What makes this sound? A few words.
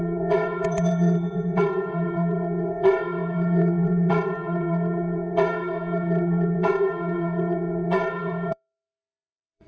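church bell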